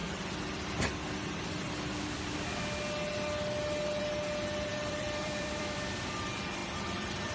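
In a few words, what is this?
sanding machine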